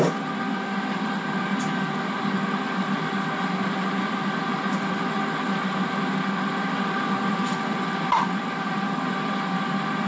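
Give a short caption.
Air fryer running with a steady hum of several fixed pitches, its fan going throughout. About eight sharp knocks and clicks stand out over it.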